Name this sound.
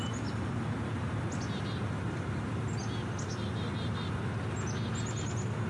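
bird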